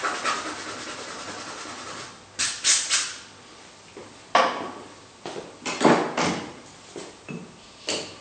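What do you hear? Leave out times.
Painting tools knocking and clicking against a work table and palette as they are picked up and set down.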